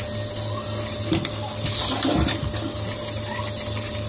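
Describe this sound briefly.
Kitchen knife slicing squid on a plastic cutting board: a run of sharp, irregular knocks as the blade meets the board.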